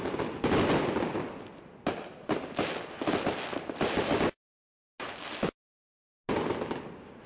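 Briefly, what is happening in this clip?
Fireworks display: a rapid, loud string of overlapping aerial shell bursts and crackling.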